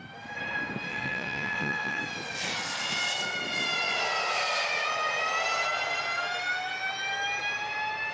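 Electric RX2e rallycross car's motor whine, a high whine of several tones rising as it accelerates. It is loudest and drops in pitch as the car passes, about halfway through, then climbs again as it drives away.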